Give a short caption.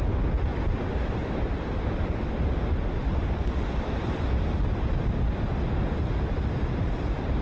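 Pacific Ocean surf on a sandy beach: a continuous, even wash of breaking waves with a heavy low rumble.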